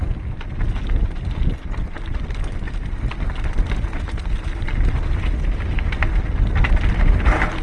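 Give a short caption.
Mountain bike rolling down a rocky gravel trail: tyres crunching over stones and the bike rattling over bumps, with wind buffeting the microphone.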